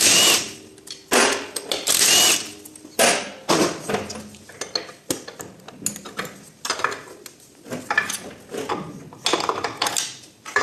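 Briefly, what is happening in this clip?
Metal on metal clanking, scraping and clinking as the clutch pack of an Audi multitronic CVT gearbox is pried loose with a long screwdriver and worked out of the aluminium case. Irregular knocks throughout.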